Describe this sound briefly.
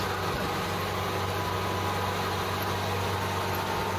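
Kubota DC60 combine harvester's diesel engine running as it travels along a concrete lane.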